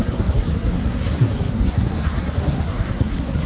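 Wind buffeting a phone's microphone outdoors: a low, unsteady rumble with no clear tone or rhythm.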